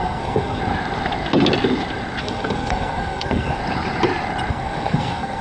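A few knocks and clicks of a landing net's pole and frame being handled against the side of a small boat as a trout is brought aboard, the loudest about one and a half seconds in, over a steady hum.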